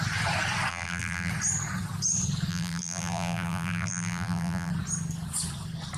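A series of short, high chirping calls from a small animal, about seven of them at uneven intervals, each dropping slightly in pitch. The sound cuts out briefly near the end.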